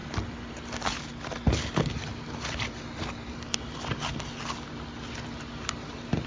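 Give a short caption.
Butter slime (glue slime kneaded with Model Magic clay) squeezed and poked by hand close to the microphone, making irregular sticky clicks and pops. A steady low hum runs underneath.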